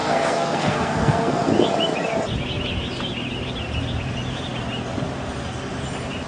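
A motor vehicle's engine running past on the road and fading away, its higher whine stopping about two and a half seconds in. High chirping, typical of birds, comes in briefly after about three seconds.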